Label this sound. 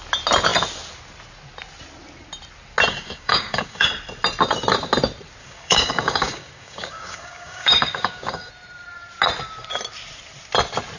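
engine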